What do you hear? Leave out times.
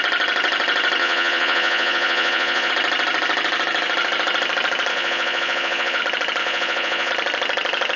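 Small flame licker vacuum engine running fast and steadily, its valve and piston making a rapid even clatter as it drives a small belted generator.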